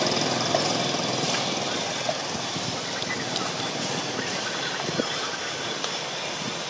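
Steady outdoor forest background hiss with scattered faint clicks and ticks, and no clear animal calls.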